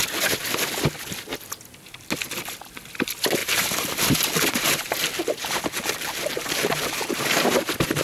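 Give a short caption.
Plastic bubble wrap crinkling and rustling as it is handled and pulled off a cardboard box, in irregular crackles with a few sharp snaps.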